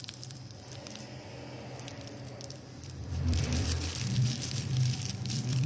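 Rolling paper crinkling and rustling between the fingers as a joint is rolled by hand, in small scattered crackles, getting louder about three seconds in, over a low steady hum.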